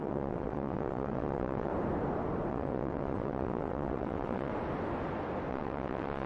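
Blizzard wind blowing strongly in a steady, low rush.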